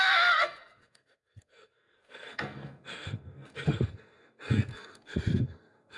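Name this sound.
human voice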